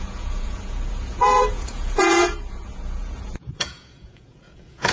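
MCI motorcoach horn sounding two short honks, the second lower-pitched than the first, over a low rumble from the idling engine. Near the end come two sharp clicks.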